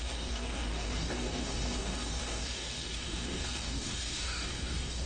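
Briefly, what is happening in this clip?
Freight train of GE diesel locomotives passing close by on a curve.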